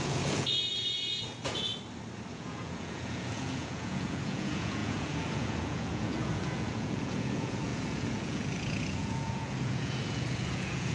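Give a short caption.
Street traffic: a steady low rumble of vehicle engines and tyres from passing cars, jeepneys and motorcycles.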